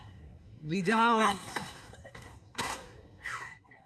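A person's voice: a drawn-out exclamation about a second in that wavers in pitch, with shorter vocal sounds after it.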